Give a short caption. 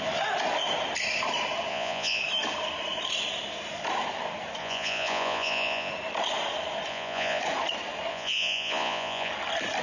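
Tennis ball struck by rackets and bouncing on a hard court during play, a dozen or so sharp hits at irregular spacing over a steady crowd murmur.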